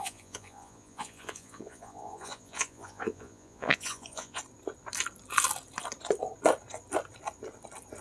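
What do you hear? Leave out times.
Chewing and crunching of crispy Kentucky-style fried chicken (ayam geprek) with sambal and rice, eaten by hand: a run of irregular crunchy bites.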